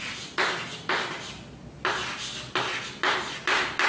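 Chalk writing on a chalkboard: a run of sharp taps and short scratchy strokes, about seven in all, the last few loudest, as a word is written out.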